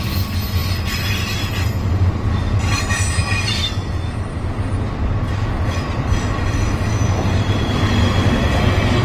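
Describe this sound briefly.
Train rolling past with a steady low rumble of the cars, its wheels squealing in thin high tones that come and go, with a few brief clanks.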